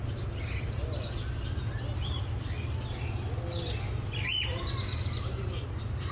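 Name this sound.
finch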